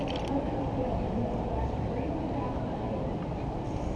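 Steady wind rumble on a GoPro's microphone during a rappel down a high building face, with a few light clicks in the first half second.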